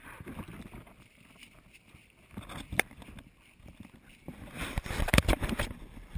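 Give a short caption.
Irregular knocks, creaks and rubbing from a handheld action camera and the riders' seat as an elephant walks.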